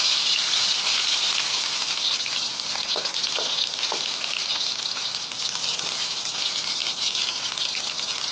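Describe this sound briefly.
Diced pork fat frying in its own rendered lard in a wok: a dense, steady sizzle with scattered sharp crackles and a few knocks of a spatula.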